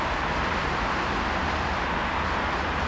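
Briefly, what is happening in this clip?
Steady urban background noise, a low rumble under a hiss.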